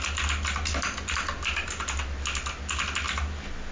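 Typing on a computer keyboard: a quick, uneven run of keystrokes that stops shortly before the end, over a steady low hum.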